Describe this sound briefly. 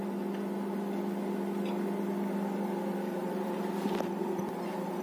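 Preheated IFB convection microwave oven humming steadily with its door open.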